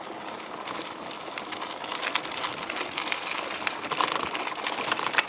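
A bicycle's knobby tyres rolling over a loose gravel dirt road, crunching on stones, with many scattered clicks and rattles that grow busier and louder over the last couple of seconds.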